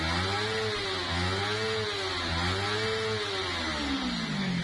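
Kawasaki Ninja 250R's carbureted parallel-twin engine being revved by hand at the throttle, rising and falling about three times before dropping back toward idle near the end.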